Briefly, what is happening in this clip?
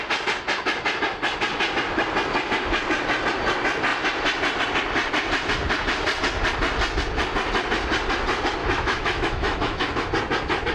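A running train.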